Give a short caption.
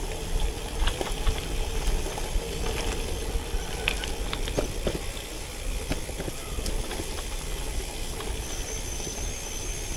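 Gravel bike ridden fast on a dirt forest trail: a continuous rumble of tyres on dirt and air rushing past.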